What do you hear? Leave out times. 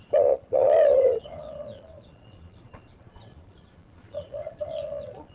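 Spotted dove cooing.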